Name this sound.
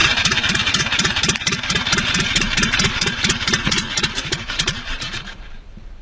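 engine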